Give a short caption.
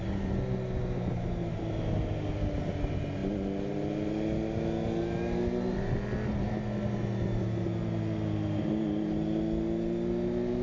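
Suzuki Bandit 600's inline-four engine heard from on board while riding: revs climb in long rises and drop sharply several times as gears are changed or the throttle is closed, over steady wind noise.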